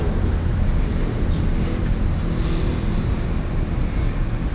竹北童玩公園, Zhubei City - in the Park
in the Park, Traffic sound, sound of the birds